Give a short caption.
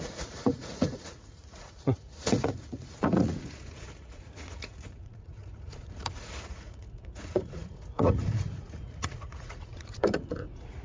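A plastic shopping bag rustling, with scattered knocks and clicks as small plastic solar stake lights are handled.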